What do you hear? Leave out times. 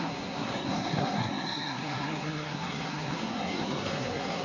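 Can-Am side-by-side's engine running while driving on a dirt road, over a steady rush of noise.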